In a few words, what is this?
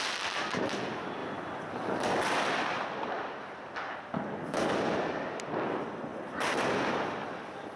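fireworks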